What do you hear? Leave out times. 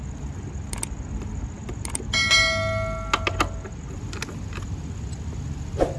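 Scattered small metallic clicks and taps of a screwdriver working the screws of a Harley-Davidson's chrome air cleaner cover.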